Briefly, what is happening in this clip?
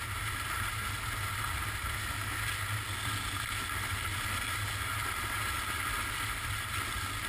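Skis sliding on groomed snow with wind rumbling over the mic, picked up by a GoPro mounted on a ski pole: a steady hiss over a low rumble.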